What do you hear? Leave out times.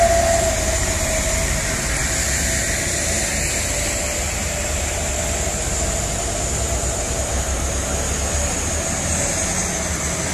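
Heavily loaded sugar-cane trucks' diesel engines labouring slowly up a steep grade, a steady low drone with a wavering whine; the heavy load keeps them from going fast.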